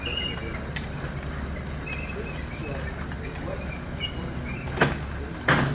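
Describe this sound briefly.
Turbo Systems chip conveyor running: the three-phase gear motor hums steadily while the hinged steel belt travels.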